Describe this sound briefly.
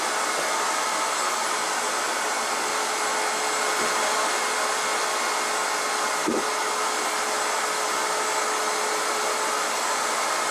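A sharp knock.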